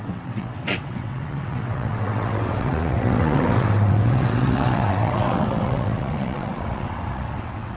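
A motor vehicle passing on the road: engine and tyre noise build to a peak around the middle and fade away. A short, sharp click about half a second in.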